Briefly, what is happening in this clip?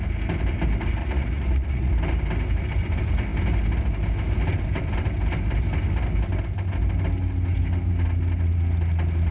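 Dirt-track stock car's engine running, heard inside the cockpit as a loud, steady low drone.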